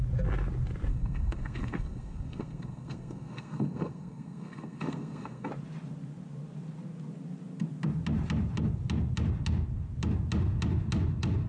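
Scattered light knocks and handling clatter, then from about eight seconds in a hammer striking in a steady run of about three blows a second, driving nails into wood.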